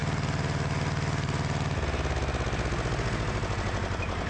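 Ursus C-335 tractor's diesel engine running loud under the pull of a disc harrow; about two seconds in its pitch drops as the engine lugs down under the load.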